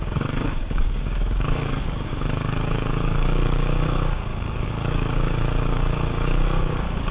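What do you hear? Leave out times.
Dirt bike engine revving up and easing off again and again while riding a rough trail, heard close up from on the bike, with a few sharp knocks and clatter from the bike over bumps.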